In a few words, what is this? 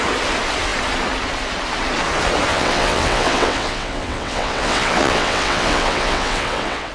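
ocean waves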